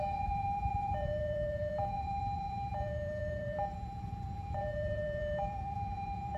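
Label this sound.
level crossing alarm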